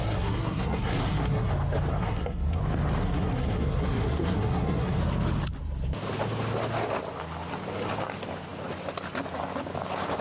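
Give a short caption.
Range Rover Sport's engine running steadily under load while its tyres crunch and grind over loose gravel and stones, heard up close from beneath the vehicle.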